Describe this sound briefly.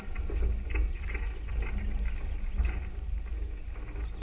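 Vibrations of a wooden maypole picked up by contact microphones: a continuous low rumble full of small crackles and ticks.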